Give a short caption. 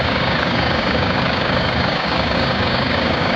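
John Deere 6300 tractor's four-cylinder diesel engine running steadily.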